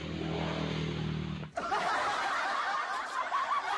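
A steady low hum that cuts off abruptly after a second and a half, followed by laughter that carries on.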